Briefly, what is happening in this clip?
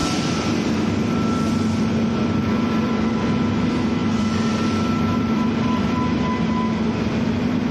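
Shell-making machinery of an investment-casting line running steadily: robotic manipulators dipping wax clusters, and the slurry tank. The result is a loud, constant hum with faint high whines that come and go.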